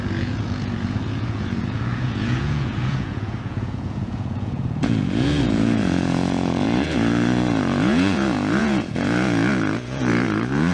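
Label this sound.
dirt bike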